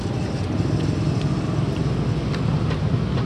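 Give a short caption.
Steady low rumble of street traffic and engine noise, with a few light clicks of a metal fork and spoon against the plate.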